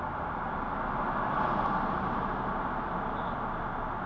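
Steady road and tyre noise of a car driving through a road tunnel, heard from inside the car, swelling a little about two seconds in.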